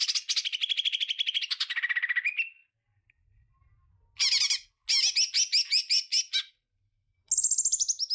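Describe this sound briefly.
Green leafbird (cucak ijo) singing loudly in four bursts of rapid high notes with short pauses between; two of the phrases start high and slide down in pitch.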